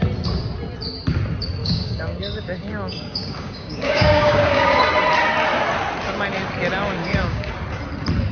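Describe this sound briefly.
A basketball being dribbled on a hardwood gym floor, with voices calling out over the play, all echoing in a large gym.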